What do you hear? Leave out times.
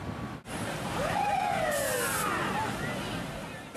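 Police siren sounding in falling pitch sweeps.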